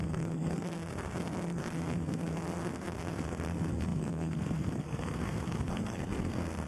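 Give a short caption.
Phantom quadcopter's motors and propellers droning steadily, the pitch shifting up and down as it is buffeted by strong gusts, with wind noise on the microphone.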